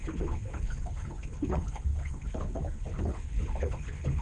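Wind rumbling on the microphone, with small waves lapping and slapping irregularly against the boat's hull.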